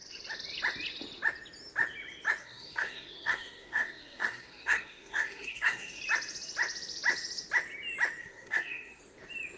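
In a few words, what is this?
toucanet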